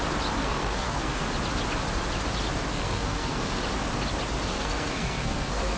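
Steady outdoor background hiss with faint, short high chirps of distant birds about once a second, and a brief rising whistle about four and a half seconds in.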